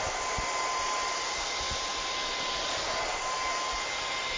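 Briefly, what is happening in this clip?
Kyvol V20 cordless stick vacuum switched on: a click.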